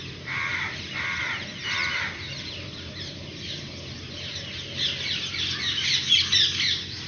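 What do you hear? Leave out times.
Morning chorus of several birds chirping and trilling in overlapping calls, with crows cawing now and then.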